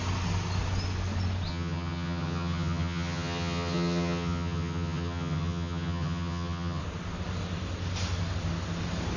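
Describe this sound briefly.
Steady road traffic noise: a continuous low rumble of passing cars and other vehicles, with no single event standing out.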